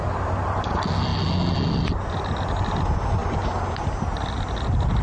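A pony's hooves thudding softly on grass as it trots and then canters, over steady outdoor background noise with a few light clicks.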